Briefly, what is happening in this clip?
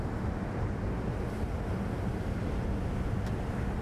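Sea surf breaking and washing in, with wind rumbling on the microphone.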